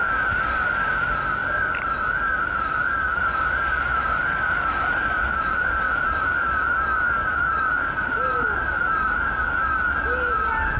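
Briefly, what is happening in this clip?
A siren sounding continuously, its pitch wavering rapidly up and down in an even warble, over a low background rumble.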